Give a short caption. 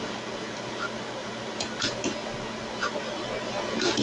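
A few faint computer mouse clicks in near silence.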